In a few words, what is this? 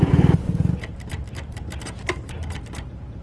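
motorcycle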